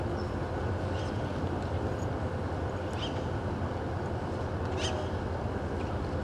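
Outdoor ambience: a steady low rumble, with a few short bird chirps spaced a second or two apart.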